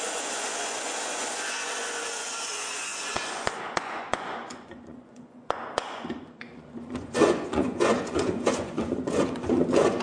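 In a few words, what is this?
circular saw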